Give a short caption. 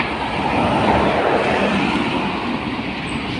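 Road traffic.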